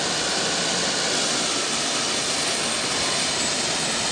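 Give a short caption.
Airliner engines running loud and steady.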